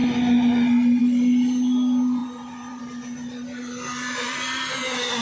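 Construction machinery motor running with a steady hum during a concrete roof pour, dropping in loudness about two and a half seconds in.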